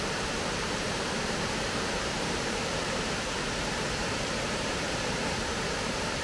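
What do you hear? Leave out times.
Steady rushing of a large tiered waterfall cascading over rock ledges.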